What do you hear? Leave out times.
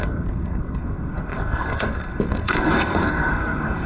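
Fishing reel and rod being worked while a small fish is brought in: quick rattling clicks.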